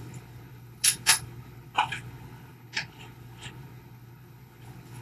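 A few light clicks and taps, about a second apart, from handling a baking powder container and measuring spoon while a half teaspoon is measured out.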